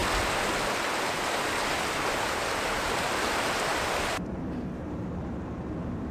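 Shallow river rushing over rocky rapids, a loud steady hiss of running water. About four and a half seconds in it cuts abruptly to a low rumble of a car driving on the road, with a faint steady engine hum.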